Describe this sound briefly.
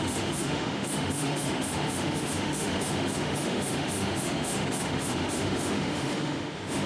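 Fine nail-art brush working thick bijou gel over a plastic nail tip.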